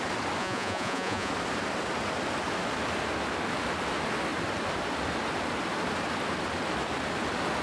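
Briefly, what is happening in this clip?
Rocky creek rushing over boulders in small rapids.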